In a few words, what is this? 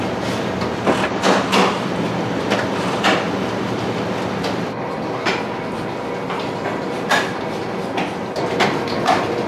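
baking trays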